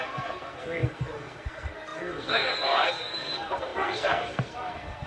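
Voices shouting from the sideline and stands at a football game, with a single steady whistle blast about two and a half seconds in lasting about a second. A few short low thumps are scattered through it.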